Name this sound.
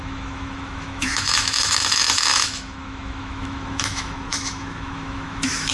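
welder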